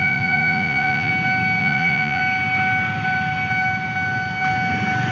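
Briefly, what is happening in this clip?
Railway level-crossing warning alarm sounding one steady high tone without a break, warning of an approaching train, over the low rumble of motorcycle engines idling at the closed crossing.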